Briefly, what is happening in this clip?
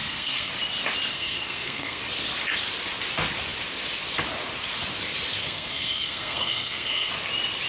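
Forest ambience.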